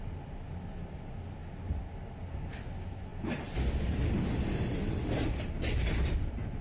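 Kintetsu commuter train's pneumatic sliding passenger doors opening at a station stop, with a rush of air and a rumble starting about three and a half seconds in and a louder burst about five and a half seconds in, over the steady low hum of the stopped train.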